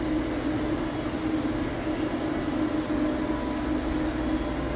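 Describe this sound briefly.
Walk-behind UV floor-curing machine running, its lamp and cooling fans giving a steady hum as it cures a fresh UV-cure finish on a hardwood floor.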